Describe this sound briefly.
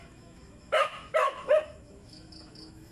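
A dog barking over and over in short, sharp barks, about twenty in groups with pauses between. A faint, high chirp pulses regularly underneath.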